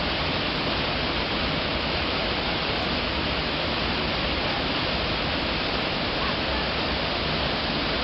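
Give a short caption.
Waterfall rushing steadily, its water plunging in two white cascades over rock into a pool.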